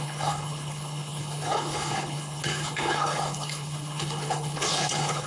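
Water being poured into a pot of fried mutton and potatoes, with a few short clinks of the pot and utensils.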